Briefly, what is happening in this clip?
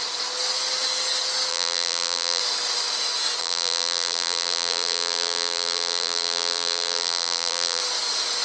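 Angle grinder running continuously, its disc grinding the heads off the steel rivets of a motorcycle drive-chain link: a steady motor whine over a hissing grind.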